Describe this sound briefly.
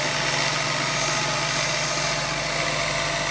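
Beaver variable-speed vertical mill running with a steady whine from its spindle drive.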